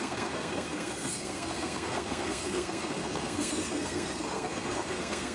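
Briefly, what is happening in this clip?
Freight train of covered hopper cars rolling past at steady speed, the steel wheels running on the rails in a steady, continuous rush of sound.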